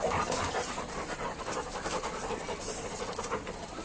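Several large dogs panting during rough play, with a few faint scuffs and knocks.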